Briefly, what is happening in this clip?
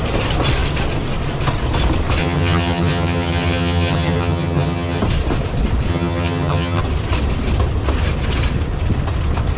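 Talyllyn Railway narrow-gauge train running along the line: a steady rumble and rattle, with wheels clicking over the rail joints.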